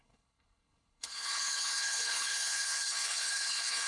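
Circular saw cutting fiber-cement siding: a steady whine over a harsh hiss, which comes in suddenly about a second in after near quiet.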